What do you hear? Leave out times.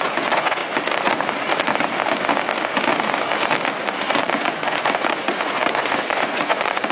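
Fireworks display.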